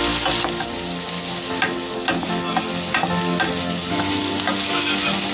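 Carrots frying in butter in a pan, sizzling steadily while they are stirred, with about eight sharp clicks of the utensil against the pan.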